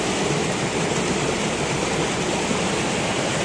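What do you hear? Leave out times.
Fast-flowing river water rushing steadily.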